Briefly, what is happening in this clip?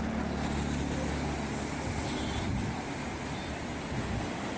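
Steady rushing noise of fast-flowing muddy floodwater.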